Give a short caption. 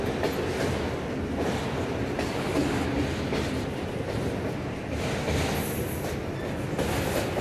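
A freight train of multilevel autorack cars rolling past close by: a steady rumble of wheels on rail, with irregular clicks as the wheels cross rail joints.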